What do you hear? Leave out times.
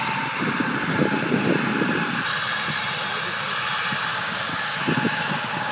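Japan Airlines jet airliner's engines running with a steady hiss and faint whine as it taxis slowly toward the camera, with uneven low rumbling throughout.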